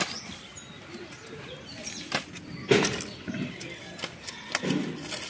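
A long-bladed chopper hacking dry sticks into firewood: several sharp chops at uneven intervals, the loudest about two and a half seconds in. Birds call in the background, among them a dove cooing.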